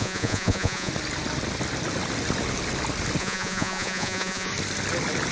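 Stream water running and splashing down over rocks: a steady rush, with a few sharp knocks about half a second in.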